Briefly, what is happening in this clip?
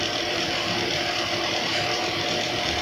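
Corded electric pet clipper running with a steady hum as it shaves a small dog's coat.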